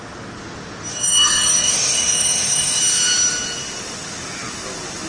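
Copper tube production machinery running with a steady hiss, and a loud, high-pitched squeal of several steady tones starting about half a second in and lasting about two and a half seconds.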